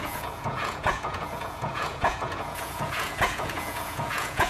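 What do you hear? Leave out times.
Large International Harvester single-cylinder stationary gas engine running.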